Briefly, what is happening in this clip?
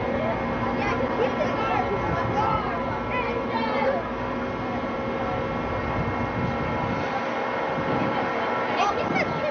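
Riders' and onlookers' voices over the steady mechanical whirr of a Vekoma Boomerang roller coaster's lift hauling the train up its tower.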